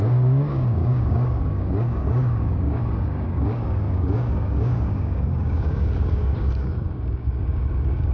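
Arctic Cat mountain snowmobile's two-stroke engine revving up and down again and again, blipped throttle over a steady low rumble.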